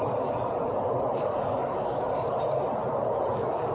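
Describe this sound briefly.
Steady low background hum with a faint high insect-like buzz. A few faint light clicks come from the plastic paintbrush handle poking debris out of the cut end of a power steering hose fitting.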